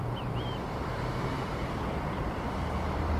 R. Jaqueira - Cidade das Flores, Osasco - SP, 02675-031, Brasil - manhã na varanda campo aberto
captação estéreo com microfones internos
26 April, 07:35